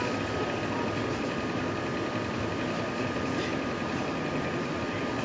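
Steady hum and hiss of background noise with a faint, steady high whine running under it.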